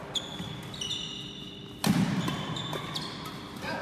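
Badminton rally: sharp racket strikes on the shuttlecock and court shoes squeaking on a wooden sports-hall floor, with a louder thump about two seconds in.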